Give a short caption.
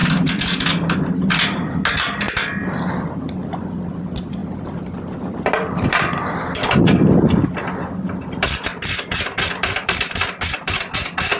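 Steel nut and bolt being fitted through an iron bed's leg lug and side rail.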